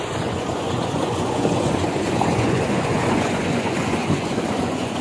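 Water gushing steadily from a solar-powered tubewell's outlet pipe and splashing into a concrete tank.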